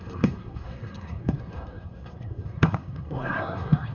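A volleyball being struck by hand in a rally: four sharp slaps about a second apart, with spectators' voices calling out near the end.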